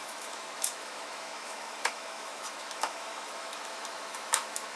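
Metal scraper chipping dried glue off small wooden clamp parts: a handful of short sharp clicks about a second apart as flakes snap loose.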